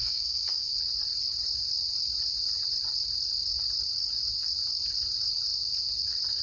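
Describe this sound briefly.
Steady high-pitched chorus of crickets trilling without a break.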